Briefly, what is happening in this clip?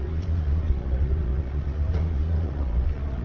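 Tableware clinking and knocking on a table.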